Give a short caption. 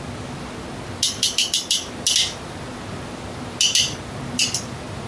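Sharp metallic clicks and clinks from a PEX cinch tool worked against a brass filter fitting.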